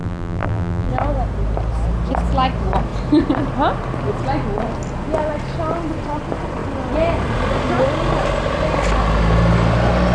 Berlin: Vermessungspunkt Friedelstraße / Maybachufer - Klangvermessung Kreuzkölln ::: 02.07.2010 ::: 01:51